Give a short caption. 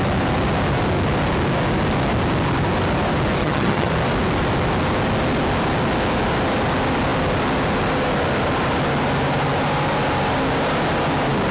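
Loud, steady engine noise mixed with a rush of wind and water, with no clear change in pitch.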